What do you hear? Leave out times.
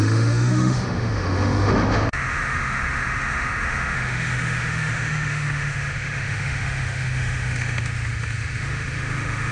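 Cruiser motorcycle engine heard from the rider's seat, pulling away with its pitch rising. After an abrupt cut, another cruiser runs steadily along a road, engine hum under wind noise, its pitch shifting with the throttle several times.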